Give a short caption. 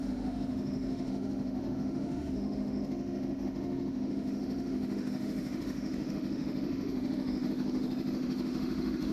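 Ferrari Dino 308 GT4 NART's V8 running steadily.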